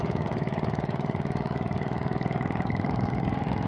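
Small vehicle engine running steadily with a fast, even pulse, heard from on board the moving vehicle, with a thin steady high whine over it.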